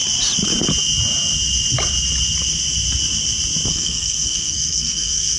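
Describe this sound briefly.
Steady, high-pitched insect chorus.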